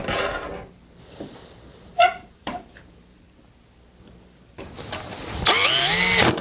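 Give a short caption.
Clicks and rattles as bar clamps are worked on the cabinet.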